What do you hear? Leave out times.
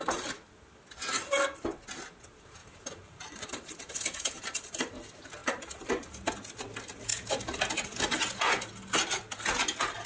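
Pressed-steel toy truck body and its rusty running board being handled on a workbench.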